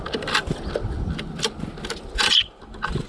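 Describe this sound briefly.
Irregular taps, clicks and scrapes of a Eurasian tree sparrow pecking sunflower seeds and shifting on the wooden feeder floor.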